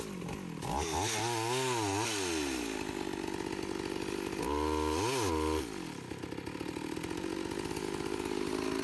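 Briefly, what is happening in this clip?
An old Partner P70 two-stroke chainsaw, which its owner says is low on compression, idling with repeated throttle blips.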